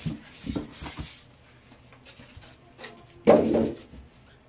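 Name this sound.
styrofoam packing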